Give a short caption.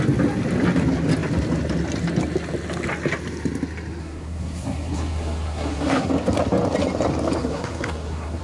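Hydraulic excavator's diesel engine running steadily, with scattered sharp knocks and clatter of boulders as the bucket places loose rock.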